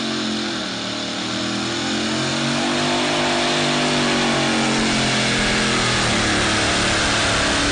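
Supercharged pulling-truck engine held wide open as it drags a weight-transfer sled. Very loud, with a wavering pitch, it grows louder over the first few seconds as the truck draws near, then holds steady.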